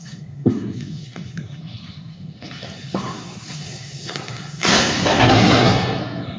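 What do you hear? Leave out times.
A long latex modelling balloon let go to deflate, its air rushing out in spurts: short sudden bursts early on.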